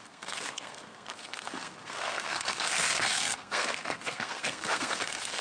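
Paper and dry twigs rustling and crackling as they are handled to lay a campfire, with a louder rush of crumpling paper a little past the middle.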